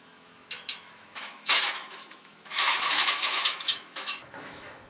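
A thick plasma-cut steel plate being pried out of the cutting table's scrap sheet with a hooked steel bar: a few metal knocks, a loud clank about one and a half seconds in, then about a second and a half of steel scraping and grating as the plate is dragged off.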